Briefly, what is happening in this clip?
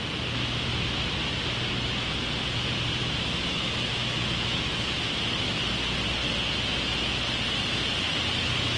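Steady hum and hiss of an empty concrete parking garage.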